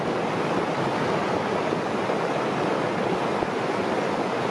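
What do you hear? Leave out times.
Avalanche sweeping down a snowy mountainside.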